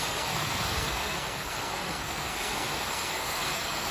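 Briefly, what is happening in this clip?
Heavy rain blown by strong monsoon storm winds, a steady roar with wind buffeting the microphone.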